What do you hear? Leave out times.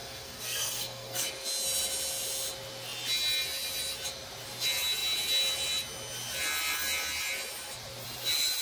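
Table saw running steadily with a fixed hum while a red oak blank is nibbled across the blade on a sled.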